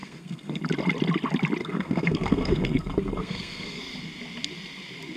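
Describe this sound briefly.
Scuba diver breathing through a regulator underwater: a short hissing inhale.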